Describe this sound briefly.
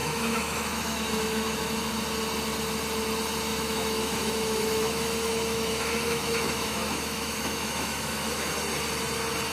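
Hyundai crawler excavator running steadily while digging, its engine hum carrying a steady whine.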